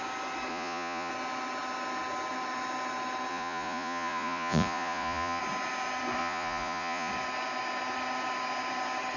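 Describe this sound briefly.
Heat gun running steadily, a rush of air with a steady whine of several tones, warming a seized turntable center spindle.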